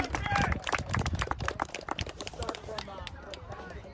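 A small group clapping hands, a quick irregular patter of sharp claps that thins out and fades over the last second or two, with voices mixed in.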